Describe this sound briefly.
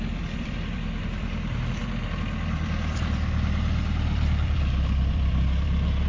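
Loaded logging truck's engine labouring hard as it climbs a steep, muddy slope, growing louder as it draws closer.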